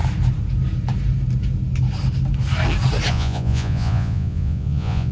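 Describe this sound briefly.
Pages of a glossy photo book being turned and handled, paper sliding and rubbing in irregular rustles with an occasional sharp click. A steady low hum sits underneath.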